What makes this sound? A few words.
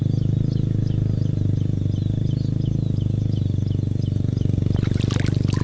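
fish splashing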